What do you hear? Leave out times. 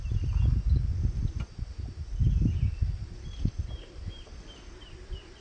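Outdoor ambience with a steady, high insect drone and wind buffeting the microphone in low gusts.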